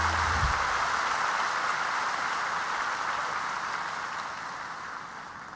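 The band's last held low chord ends about half a second in. A large concert audience applauds, and the applause fades away gradually.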